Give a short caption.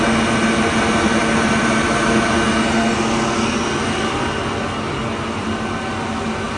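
A Barth Sirocco 200 ball-drum coffee and cacao roaster running with a steady mechanical hum carrying a few held tones.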